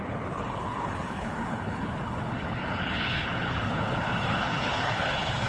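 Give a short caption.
Passenger jet passing by.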